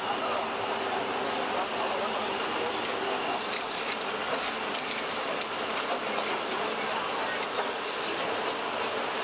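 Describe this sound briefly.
Food sizzling steadily over high heat.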